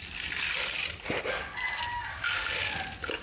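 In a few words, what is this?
rooster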